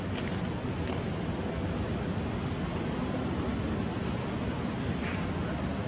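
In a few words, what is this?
bird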